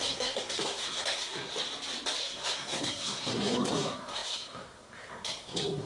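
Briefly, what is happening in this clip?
A white spitz and a small terrier play-fighting: claws scrabbling and clicking on a wooden floor.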